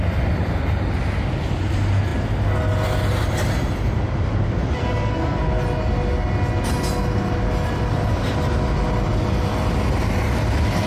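Freight train of BNSF refrigerated boxcars rolling across a railroad trestle overhead: a steady low rumble of wheels on the rails. A few steady tones join in about four and a half seconds in and fade out near the end.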